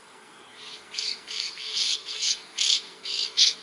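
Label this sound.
bird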